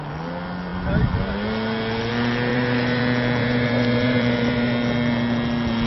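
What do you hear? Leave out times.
A Richmodel Keekat radio-controlled model plane's motor running at a low steady pitch.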